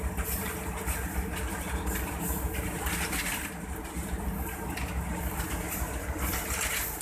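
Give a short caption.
Steady engine drone and low rumble inside the cab of a PHA-20 diesel-electric locomotive running at speed, with occasional faint knocks.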